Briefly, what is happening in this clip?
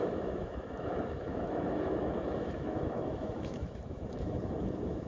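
Tugboat's diesel engine running as its bow breaks through harbour ice, with a steady churning rumble of ice and water against the hull and a few sharp cracks of breaking ice. Wind buffets the microphone.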